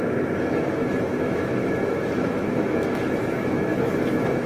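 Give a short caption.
Steady roar of a running propane forge burner.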